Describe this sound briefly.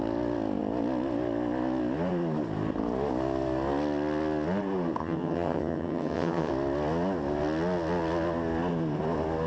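Dirt bike engine ridden hard on a motocross track, heard close up from the bike itself; its pitch climbs and drops again and again as the throttle is opened and closed.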